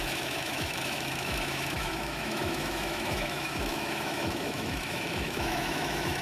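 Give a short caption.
Walk-behind stump grinder's gasoline engine running steadily while its cutter wheel grinds into a stump.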